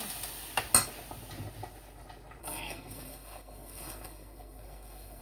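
The end of water being poured into a stainless-steel cooking pot, then two sharp clinks against the pot about a second in, followed by faint kitchen clatter.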